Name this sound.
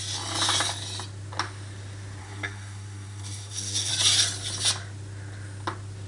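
whetstone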